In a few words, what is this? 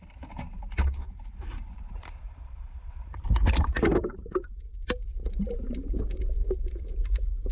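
water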